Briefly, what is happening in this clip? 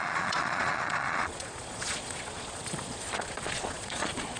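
Chicken stew sizzling in a cast-iron griddle pan over a fire.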